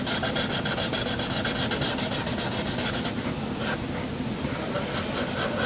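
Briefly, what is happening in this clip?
Pen scratching on paper as someone draws, in runs of quick short strokes.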